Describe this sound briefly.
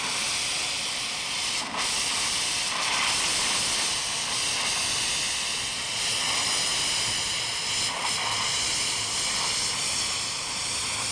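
Steady loud hiss of steam blowing from the open cylinder drain cocks of a small narrow-gauge steam tank locomotive as it moves slowly along the track. The open drain cocks are clearing condensed water from the cylinders.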